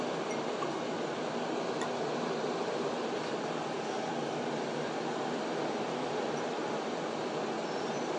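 Magnetic stirrer running steadily at high speed, spinning the stir bar in a beaker of solution: a constant mechanical hum that does not change.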